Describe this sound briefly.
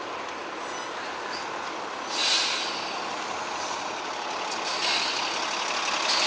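A city bus passes close by.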